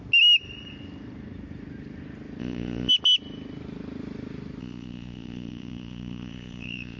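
Loud, shrill whistles close to the microphone, given to recall a free-flying Alexandrine parrot: one about half a second in, a quick pair a little past the middle, and a fainter one near the end, over a steady low rumble.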